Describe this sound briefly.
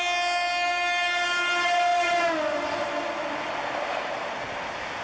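WAP-7 electric locomotive of the Bangalore Rajdhani Express sounding its horn in one long blast.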